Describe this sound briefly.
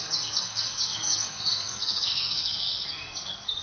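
Birds chirping and trilling in quick high runs, heard faintly over steady background noise.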